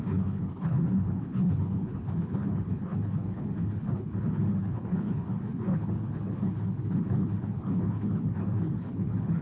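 Bicycles being pedalled on stationary indoor trainers: a steady low whirring rumble.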